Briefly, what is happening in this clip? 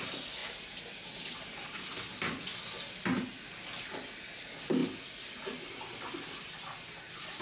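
Kitchen tap running steadily into a sink while dishes and pots clatter and knock now and then.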